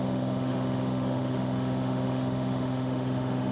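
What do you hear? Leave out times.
Cirrus SR22's six-cylinder piston engine and propeller droning steadily in flight, heard inside the cockpit.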